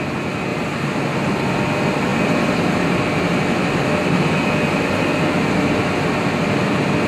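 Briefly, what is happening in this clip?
Laboratory four-high cold rolling mill running with a steady mechanical noise during cold rolling of steel strip.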